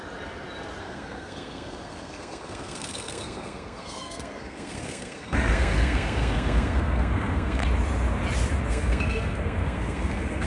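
Ambience of a busy railway station concourse, a steady hubbub of people. About halfway through it cuts off abruptly to much louder outdoor noise dominated by a low, fluctuating rumble of wind on the microphone.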